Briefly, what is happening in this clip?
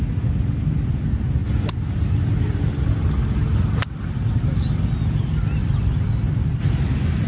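Golf wedge shots off range turf.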